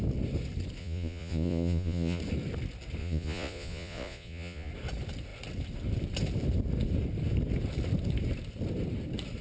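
Downhill mountain bike descending a dirt trail: wind buffeting the camera microphone and tyres rumbling over the ground, in surges, with an occasional sharp rattle or knock from the bike over bumps.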